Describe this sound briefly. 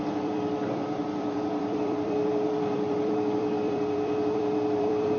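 Steady electric motor hum and whirr of the drive mechanism of a moving nativity scene, with a couple of faint clicks.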